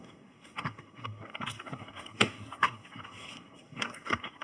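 Scattered small clicks and crunches of crispy fried chicken being bitten and chewed close to the microphone, with one sharper click about two and a half seconds in.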